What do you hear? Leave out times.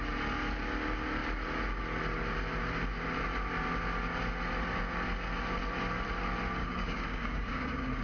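In-car sound of a Spec Racer Ford Gen 2 race car's four-cylinder engine at racing speed, heard from the open cockpit. Its pitch climbs and drops several times with throttle and gear changes through the corners and straights, over a steady rush of wind and road noise.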